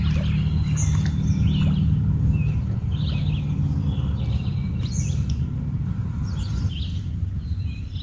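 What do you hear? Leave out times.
Birds singing, with many short chirps and trills, over a steady low rumble.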